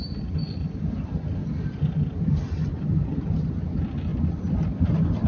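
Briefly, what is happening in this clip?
Car driving at low speed, heard from inside the cabin: a steady low engine and road rumble that grows gradually louder.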